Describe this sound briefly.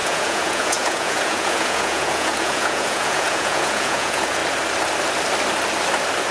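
Steady rain falling in an even hiss.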